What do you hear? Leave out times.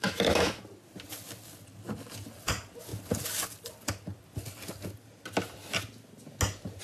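Clear plastic food film being unrolled, crinkled and pressed down by hand, and cut with scissors. It makes a string of sharp crackles and snips.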